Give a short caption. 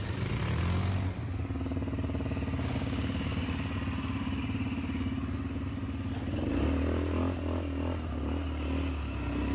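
ATV (quad bike) engines running as the machines ride along a rough trail, the engine note swelling now and then with the throttle.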